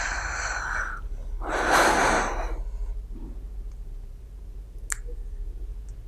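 A woman breathing out audibly twice: a long breath at the start, then a louder, heavier sigh about one and a half seconds in. A brief small click follows about four and a half seconds in.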